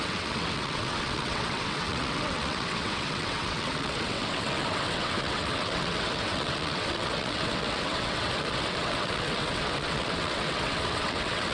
essen, kettwiger street, fountain - essen, dom, fountain
Am Essener Dom. Der Klang des Brunnens zum zweiten Mal aufgenommen an einem warmen Frühsommertag.
An second recording of the fountain near the dom.
Projekt - Stadtklang//: Hörorte - topographic field recordings and social ambiences
Essen, Germany, 11 April 2014, 14:30